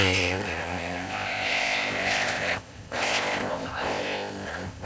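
Four-stroke hillclimb motorcycle engine revving hard under load as it climbs a steep dirt hill. The pitch wavers up and down, and the engine briefly drops off about three seconds in before it revs up again.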